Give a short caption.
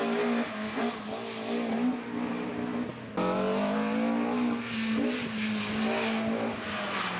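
A car engine revved hard and let off again and again as it is driven through a cone slalom, its pitch climbing, holding and dropping with each push and lift.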